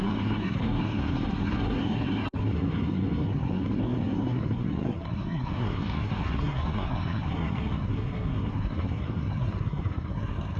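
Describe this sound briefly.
Motorcycle engine running steadily while riding, with wind and road noise.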